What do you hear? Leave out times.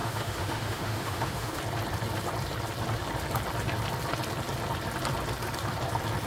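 Soaked waxy corn kernels boiling in water, a steady bubbling with many small pops, the open pot and pan being boiled hard to cook off excess water.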